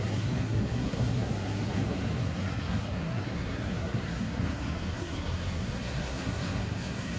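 Double-stack intermodal freight train rolling past: a steady, loud low rumble of its loaded well cars' wheels on the rails.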